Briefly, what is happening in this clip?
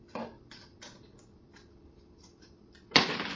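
Knocks and clatter of hard furniture parts and hardware being handled during flat-pack assembly: a few light clicks.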